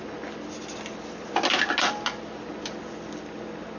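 Tape and paper being handled on a planner page: a short crackly rustle about one and a half seconds in that ends in a sharp click, against a quiet room with a faint hum.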